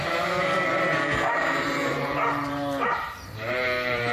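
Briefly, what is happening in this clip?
A flock of black-faced Suffolk ewes bleating, many calls overlapping, hungry at feeding time.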